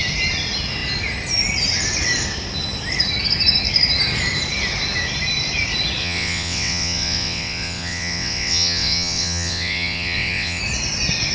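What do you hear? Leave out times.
Woodland evening bird chorus: many birds singing at once, short overlapping chirps and phrases, over a steady low rumble.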